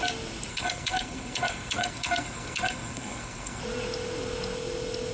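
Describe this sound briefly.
A telephone dial tone cuts off as a number is punched in on a corded touch-tone phone, giving a quick string of keypad beeps. After a short pause.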